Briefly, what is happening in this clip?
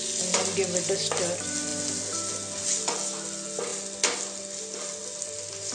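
Sliced onions, green chillies and spices sizzling as they fry in oil in a nonstick frying pan. They are stirred, with several short knocks of the stirrer against the pan.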